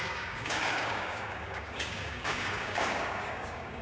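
Roller hockey play: about five sharp, echoing hits of sticks, ball or puck and boards, spaced irregularly.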